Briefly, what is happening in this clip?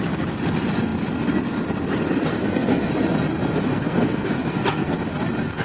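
Freight train's covered hopper cars rolling past, a steady, unbroken noise of steel wheels running over the rails.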